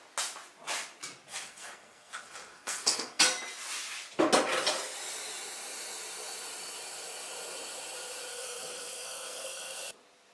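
Clinks and knocks of metal kitchenware being handled at a sink, then tap water running into a stainless-steel kettle as a steady rush that starts about four seconds in and stops abruptly near the end.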